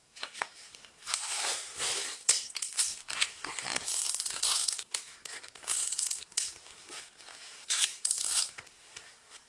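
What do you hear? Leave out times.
Close-up paper-craft sounds: steel scissors snipping paper and paper being torn and handled, in short scratchy bursts with quieter pauses between.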